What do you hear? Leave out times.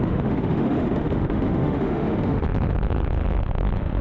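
FPV racing quadcopter's motors and propellers, picked up over the analog video link's audio.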